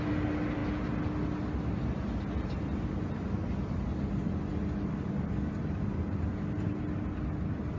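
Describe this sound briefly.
A running escalator, heard while riding it up.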